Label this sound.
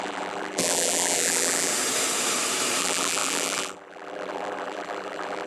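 balloon burner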